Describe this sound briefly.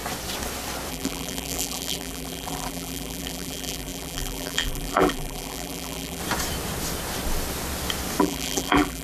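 Soft rubbing of hands shaping a ball of bread dough.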